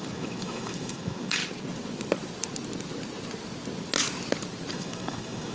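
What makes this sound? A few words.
bonfire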